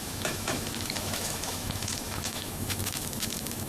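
Hot oil crackling faintly in a flat frying pan as a noodle pancake fries, with irregular small pops and a few sharper ones.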